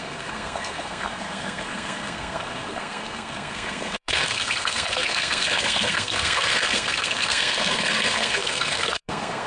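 Running water trickling and splashing into a small shallow pool, a steady rushing sound that cuts in about three and a half seconds in and cuts off about five seconds later. Before and after it there is only a steady faint outdoor hiss.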